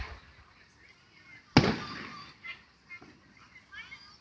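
Aerial firework shells bursting in the distance: one loud boom a little under two seconds in that rumbles away as it echoes, with fainter thuds near the start and just before the end.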